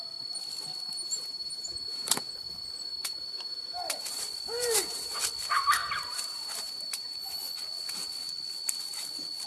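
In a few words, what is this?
dog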